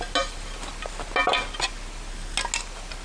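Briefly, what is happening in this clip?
Old red clay roof tiles clinking and knocking against one another as they are picked up and stacked by hand: a string of sharp, irregularly spaced clinks, some with a short ring.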